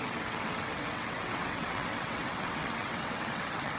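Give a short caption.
Chaudière Falls in full flow: a loud, steady rush of water pouring over the ledges and churning in the gorge below.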